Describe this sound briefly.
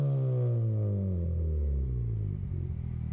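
Turbocharged Honda Civic Type R (FK8) four-cylinder running on E85 through a dyno pull.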